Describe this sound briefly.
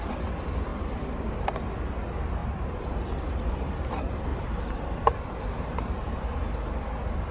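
Outdoor ambience: a small bird chirping faintly again and again over a steady low rumble.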